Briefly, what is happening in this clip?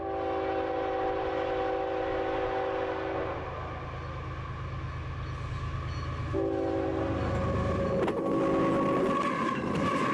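CN diesel freight locomotive sounding its horn in two long blasts as it approaches, its engine rumbling underneath. As it passes, the steady clatter and rumble of double-stack container cars rolling over the rails takes over.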